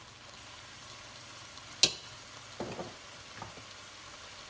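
Ground beef and onions sizzling in a pot with a steady hiss, with one sharp clink about two seconds in and a few softer knocks just after, as a spoonful of turmeric goes in.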